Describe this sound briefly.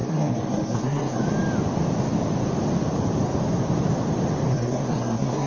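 Big ocean waves breaking on the beach: a steady, unbroken low rush of heavy surf.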